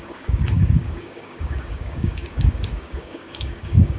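Handling noise from a handheld camera being moved: low rumbling thumps with several sharp clicks, three of them close together about halfway through.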